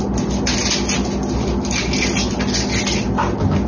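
Dry papery skin of a fresh, tight head of garlic crackling and rustling faintly as fingers peel it and pry cloves apart.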